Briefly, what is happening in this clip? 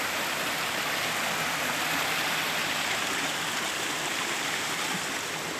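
Shallow rocky stream flowing over stones and boulders: a steady rush of water.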